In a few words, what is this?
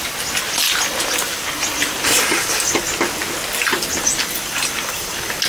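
eating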